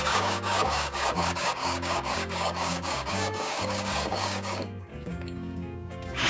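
Thermostat housing's gasket face rubbed back and forth on 80-grit sandpaper in quick, even strokes, lapping it flat so it will seal. The sanding stops about five seconds in, with one more short scrape near the end.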